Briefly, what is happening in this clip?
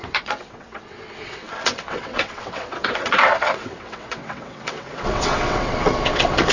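Scattered clicks, knocks and rustling of hands working on cable and fittings at a boat's helm.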